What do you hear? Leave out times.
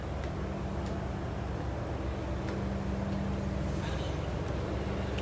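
Steady low drone of a large passenger ferry's engines: a constant hum over a deep rumble.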